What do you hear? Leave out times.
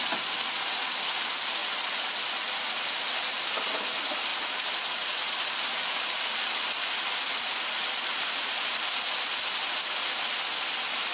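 Balado chili sauce sizzling and bubbling in a wok around two pieces of fried fish, a steady hiss. It is simmering down so the seasoning soaks into the fish.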